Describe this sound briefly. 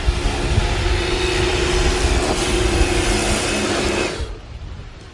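Pressure washer running: a steady motor-and-pump hum with the hiss of the water jet.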